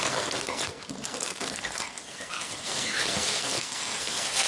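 Cellophane gift wrap crinkling and rustling as the wrapped package is picked up and moved, in irregular crackles with a few sharper clicks.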